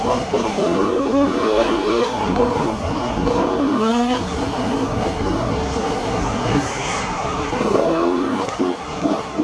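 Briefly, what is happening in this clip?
TM 300 two-stroke enduro motorcycle engine, revving up and dropping back again and again as the bike accelerates and backs off along a rough dirt trail.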